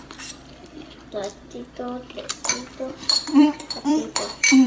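Metal forks clinking and scraping against bowls of ramen noodles, with several sharp clinks that grow more frequent toward the end, amid noodle slurping and eating.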